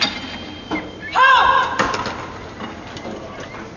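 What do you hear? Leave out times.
Gun-drill commands shouted by a field-gun crew.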